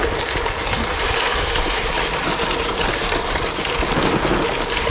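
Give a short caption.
Wind buffeting the microphone over the rumble of bicycle tyres rolling on a gravel and sand track, a steady jostling noise with no pauses.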